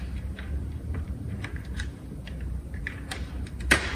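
Light plastic clicks and rattles as a car's plastic front grille is handled and its parts are unclipped, with one sharper snap about four seconds in, over a low steady hum.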